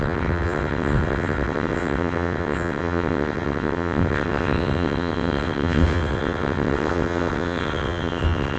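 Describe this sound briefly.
Interior noise of a moving R62A subway car on the 1 train: a steady rumble and hiss of wheels on rail with scattered knocks from the track.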